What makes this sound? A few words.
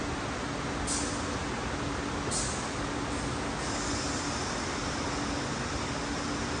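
factory machinery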